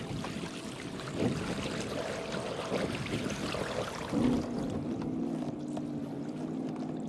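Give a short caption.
Lake water splashing and trickling along a moving kayak's hull.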